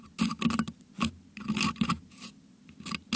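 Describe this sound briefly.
Metal dental hook scraping and picking at a Blue Yeti microphone's grille to dig out crushed meringue, picked up very close by the microphone itself.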